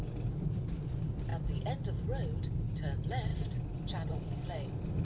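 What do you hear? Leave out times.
Steady low rumble of a car's engine and tyres heard from inside the cabin while driving at low speed.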